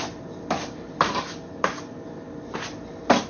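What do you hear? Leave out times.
Rattan ring knocking and clacking against the forearms and hands during ring drills.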